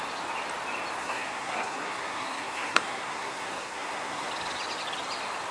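Steady outdoor background hiss with faint distant bird calls, and a single sharp click about halfway through.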